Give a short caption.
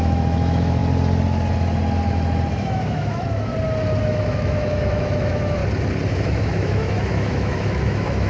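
An abra's diesel engine running steadily, with a thin whine over the hum.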